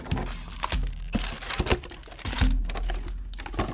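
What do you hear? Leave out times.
Plastic shrink wrap and foil trading-card packs crinkling and tearing as they are ripped open by hand, an irregular crackle throughout, with a few dull thumps of the box and packs against the table.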